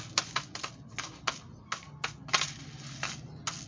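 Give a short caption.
White chickens pecking seed off a hard tiled floor.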